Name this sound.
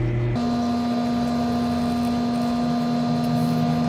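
hum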